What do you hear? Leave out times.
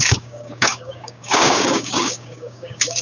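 Foil wrappers and packaging of 2016-17 Upper Deck Ice hockey card packs crinkling and crackling as they are handled and opened.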